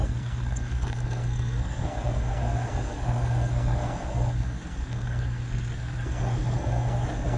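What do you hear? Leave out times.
Shop machinery running with a steady, loud low hum.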